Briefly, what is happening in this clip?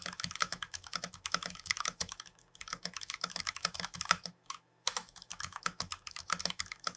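Fast, continuous typing on a modded Royal Kludge RK84 75% mechanical keyboard: a rapid stream of key clacks with a few brief pauses.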